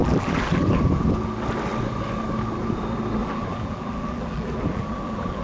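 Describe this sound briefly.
Jet ski engine running at a steady pitch.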